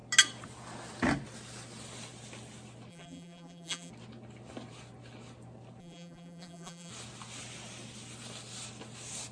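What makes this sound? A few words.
fork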